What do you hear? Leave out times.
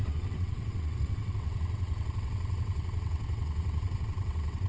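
An off-road vehicle's engine revving.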